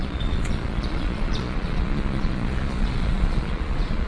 中山區行政里, Taipei City - Morning at the corner
Morning at the corner, Traffic Sound, Birds singing
Binaural recordings